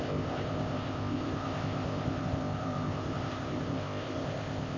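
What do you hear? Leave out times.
Engine of a fast patrol boat running at speed, a steady drone with the rush of its wake and wind.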